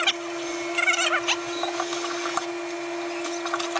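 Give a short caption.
Wooden plaque being handled and shifted on a workbench.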